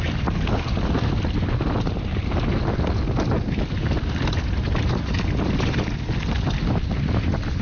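Wind buffeting the microphone of a camera on a mountain bike descending fast, with a constant rumble and many small clicks and rattles from the tyres and bike running over loose dirt and stones.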